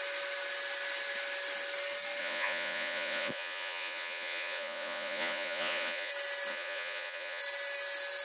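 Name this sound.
table saw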